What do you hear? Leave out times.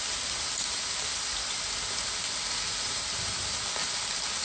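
Lamb chops sizzling steadily inside a closed Tefal Optigrill Elite contact grill, with a few faint scattered crackles.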